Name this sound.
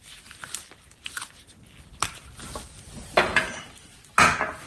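plastic cartridge cap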